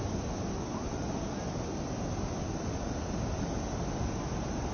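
The Mahakali River in flood, muddy floodwater rushing past in a steady, unbroken wash of noise that is heaviest in the low rumble.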